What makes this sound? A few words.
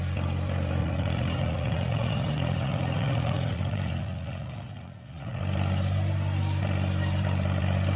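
tractor engine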